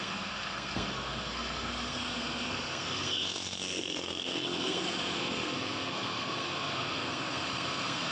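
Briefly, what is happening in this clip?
Mitsubishi dump truck's diesel engine running steadily as the hydraulic hoist tips the loaded bed up and the sand slides off.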